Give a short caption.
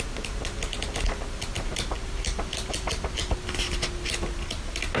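Paper handling: a planner pad being lifted and its pages leafed through, making light rustles and many small, sharp paper clicks and taps.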